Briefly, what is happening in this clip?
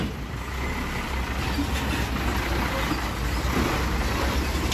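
Heavy diesel truck passing close by, its engine running steadily under a wash of road noise.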